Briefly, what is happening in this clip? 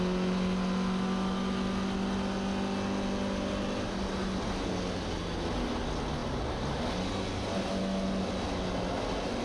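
Four-cylinder engine of an MGB race car at high racing revs, heard from on board.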